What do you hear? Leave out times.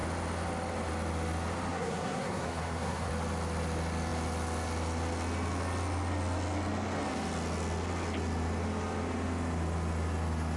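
Hyundai tracked excavator's diesel engine running steadily under load while it digs and swings sand. A tone rises and falls over the engine hum a few times as the machine works.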